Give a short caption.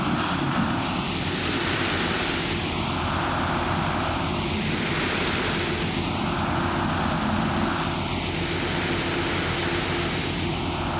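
A loud, steady engine drone with a low hum, from a motor running continuously at the fire scene.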